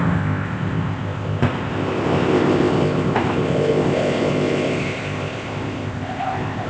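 Steady low motor-vehicle rumble, with a single sharp click about one and a half seconds in.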